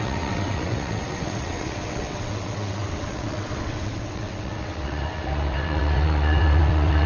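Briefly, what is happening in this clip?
Amtrak Pacific Surfliner bilevel passenger cars rolling past close by.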